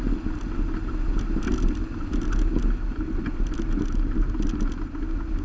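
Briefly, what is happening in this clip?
Subaru Baja driving along a gravel road, heard from a camera on its roof rack: a steady low rumble of tyres, wind and drivetrain, with scattered light ticks and rattles from the rough road surface.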